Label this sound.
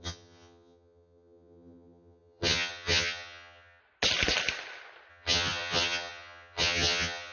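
rifle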